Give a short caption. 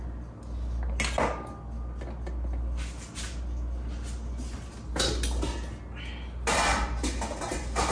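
Kitchen utensils and dishes clinking and knocking now and then.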